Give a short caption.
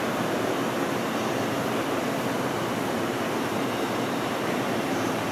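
Steady, unchanging hum and rush of a stationary 185 series electric train's onboard equipment running while it stands at the platform.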